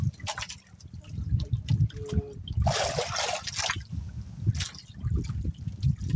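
Water splashing and trickling close by, with a louder rush of splashing about three seconds in and low knocks underneath.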